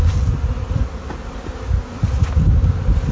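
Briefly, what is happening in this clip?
Honeybee swarm buzzing steadily around an open wooden hive box, with a few sharp wooden clacks as frames are set back into the box.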